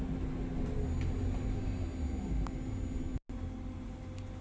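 Cabin noise of a BKM 321 trolleybus on the move: low rumble from the running gear and road with a steady electric hum, growing quieter through the second half.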